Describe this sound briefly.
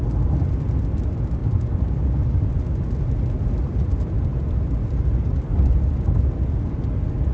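Steady road noise inside a car's cabin at highway speed: a low rumble of tyres on wet pavement.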